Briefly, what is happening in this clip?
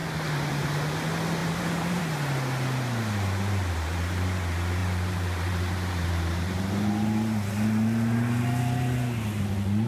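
Gibbs Quadski amphibious quad's engine running over the wash of water and waves.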